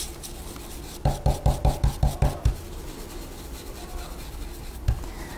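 Stencil brush working over a plastic stencil on a wooden sign board: a quick run of about eight short strokes about a second in, and one more near the end.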